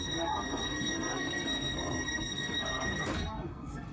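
Door-closing warning tone of a Coradia Continental electric train: a steady high beep sounds as the sliding passenger doors close, then a loud thud about three and a quarter seconds in as the doors shut, after which the tone stops.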